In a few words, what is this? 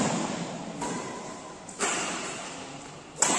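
badminton racket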